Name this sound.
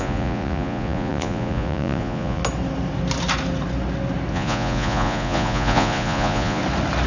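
excavator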